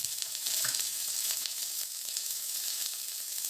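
Chopped onions sizzling in hot oil with cumin seeds and green chillies in a steel kadhai: a steady frying hiss.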